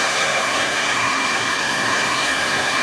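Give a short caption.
Handheld hair dryer running steadily, blowing air with a thin high whine over the rush.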